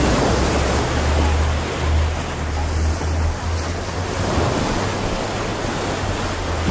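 Small surf waves breaking and washing up over the sand and rocks, with wind buffeting the microphone as a low rumble underneath.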